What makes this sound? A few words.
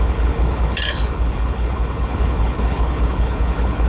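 slurping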